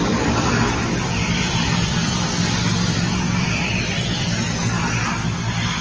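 Steady low engine drone, running evenly throughout, with a few faint higher-pitched sounds coming and going over it.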